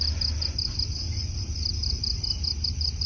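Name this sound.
insects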